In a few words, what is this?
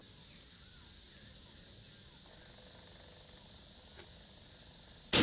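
rifle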